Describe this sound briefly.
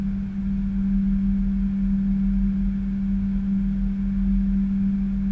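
Airliner cockpit noise while the aircraft taxis onto the runway: a steady deep hum with a constant rumble beneath it.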